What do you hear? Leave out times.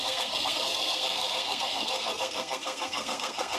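HMT tractor's diesel engine running hard with a fast, even pulsing beat, driving the pump for the borewell trial.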